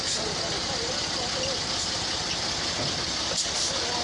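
Fire truck's engine running at low speed with a steady low rumble as the truck creeps forward off a trailer, with voices in the background.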